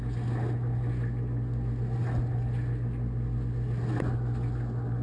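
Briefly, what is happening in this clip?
Dishwasher running a wash cycle, heard from inside the tub: a steady hum of the circulation pump under the hiss of spraying water. A handful of sharp knocks stand out over it.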